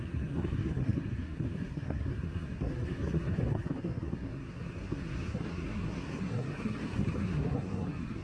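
Inland motor cargo vessel's diesel engine running in a steady low drone as it passes close below, with its propeller churning the water behind the stern.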